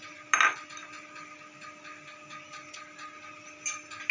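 Crockery knocking on a hard kitchen surface: one sharp clink about half a second in, then a louder clatter of a few knocks near the end, over a faint steady hum.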